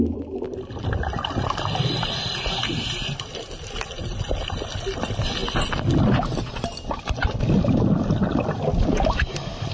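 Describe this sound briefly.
Underwater gurgling and bubbling of a scuba diver's exhaled air.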